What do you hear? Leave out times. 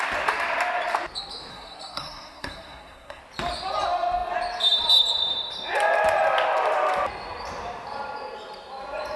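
A basketball game in a large hall: a ball bouncing on the wooden court and players' feet, with players' voices calling out in short spells, all echoing.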